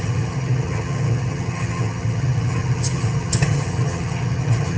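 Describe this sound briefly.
Pencil strokes scratching on paper.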